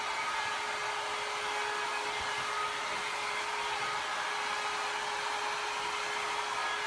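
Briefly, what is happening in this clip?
John Frieda Salon Style 1.5-inch hot air brush switched on and blowing.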